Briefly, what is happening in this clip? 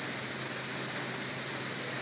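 Five-fan gravity separator running.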